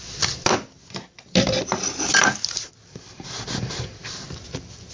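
A sharp click about half a second in, then a cluster of knocks and rustling about one and a half seconds in, dying down to faint rustling: close handling noise, with something knocking or clinking near the microphone.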